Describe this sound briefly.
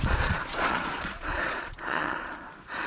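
A player's running footsteps on grass and his heavy breathing, close to a head-mounted camera microphone.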